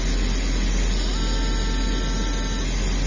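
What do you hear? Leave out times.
Steady low electrical hum under an even hiss.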